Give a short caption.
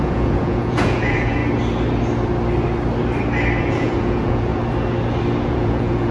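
Seoul Subway Line 5 electric train braking to a stop.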